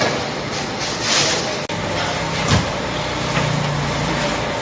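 Steady low mechanical hum, engine-like, with a brief dropout near two seconds and a single sharp knock shortly after.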